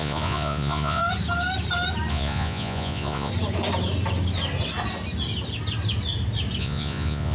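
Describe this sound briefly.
Chickens clucking nearby.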